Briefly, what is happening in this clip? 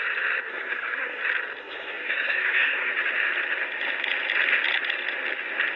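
Motorcycle riding noise: wind buffeting the handlebar-mounted camera's microphone over the engine and tyres on the road, with small rattles and knocks from the bike.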